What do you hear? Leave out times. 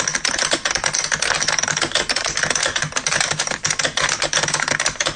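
Fast continuous typing on an AT&T 56k 460 ACW terminal keyboard with AT&T magnetic separation switches. These are a clicky, thunky design in which a magnet acts as the clicker and tactile element.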